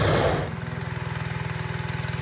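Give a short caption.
Hot-air balloon propane burner firing with a loud rushing hiss during hot inflation.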